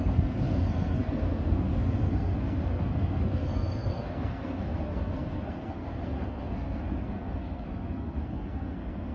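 CSX freight train's last cars rolling away on the rails, the wheel rumble slowly fading as the train recedes, with a brief faint high wheel squeal about three and a half seconds in.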